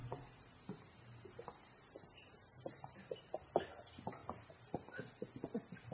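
Steady high-pitched buzzing of a summer insect chorus, rising a little about three seconds in, with scattered light ticks and taps beneath it.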